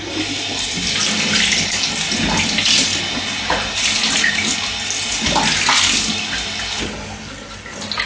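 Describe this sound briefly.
Bathroom tap running into a sink, with water splashing as a face is rinsed with cupped hands.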